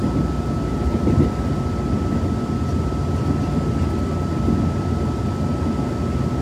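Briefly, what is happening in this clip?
Interior running noise of a Taiwan Railways push-pull Tze-Chiang express carriage under way.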